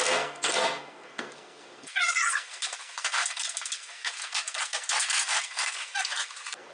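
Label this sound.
impact driver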